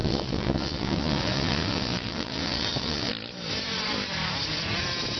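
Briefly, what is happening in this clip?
Engines of ATVs (quads) and dirt bikes revving up and down as they ride and jump on a dirt track, several machines heard at once.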